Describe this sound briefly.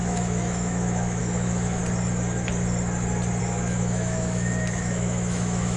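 Steady low electrical hum with a thin, high-pitched whine over it, unchanging throughout, with a few faint ticks and rustles of trading cards being handled.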